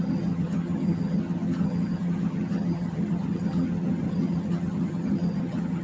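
A steady low electrical hum with a faint high tick-tone repeating about once a second, over light taps and scrapes of a marker drawing on a whiteboard.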